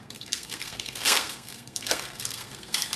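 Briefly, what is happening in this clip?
Foil trading-card booster-pack wrappers being opened and crumpled by hand.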